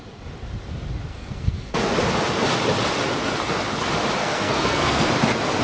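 Seawater surging among rocks, with wind buffeting the microphone. A quieter rush jumps suddenly to a loud, even rush about one and a half seconds in, which cuts off abruptly just before the end.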